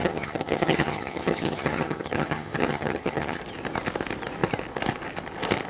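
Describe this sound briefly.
Gas brazing torch flame playing steadily on cast iron, with a dense crackling throughout, while the part is preheated toward brazing temperature.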